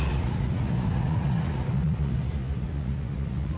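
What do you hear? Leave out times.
Low, steady hum of an engine running, like an idling motor vehicle.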